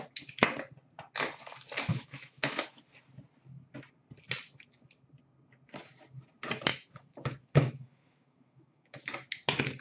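Hands opening a boxed pack of hockey trading cards: irregular bursts of cardboard packaging rustling, scraping and tearing, with short quiet gaps.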